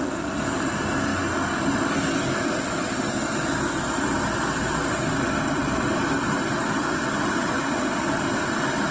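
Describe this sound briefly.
Gas brazing torch burning with a steady hiss while it heats the copper joint between a refrigerator filter drier and its capillary tube for brazing.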